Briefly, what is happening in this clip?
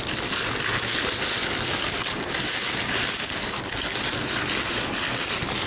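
Thin plastic wrapping crinkling and rustling as it is pulled off a small camera by hand, with many small crackles.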